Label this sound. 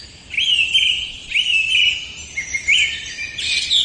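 bird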